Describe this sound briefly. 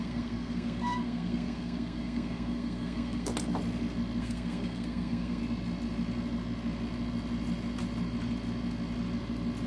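Steady low hum with light, scattered clicks and taps from handling a plastic instrument cluster and a small needle-removal tool on a bench.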